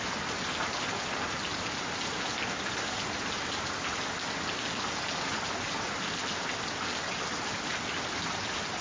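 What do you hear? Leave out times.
Steady, dense rainfall: an even hiss made up of countless small drop hits, with no thunder.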